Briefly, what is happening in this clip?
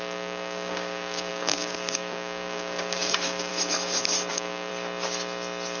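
Steady electrical mains hum, a buzzy drone with many overtones.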